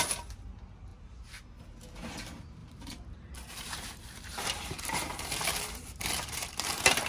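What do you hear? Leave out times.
Hands rummaging through plastic baskets of scrapped phones and phone parts.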